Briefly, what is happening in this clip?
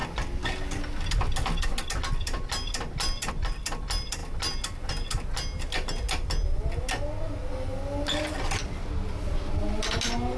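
Metal clicks, knocks and clatter of a Bajaj CT100 crankshaft and connecting rod being handled and set up in a hydraulic shop press.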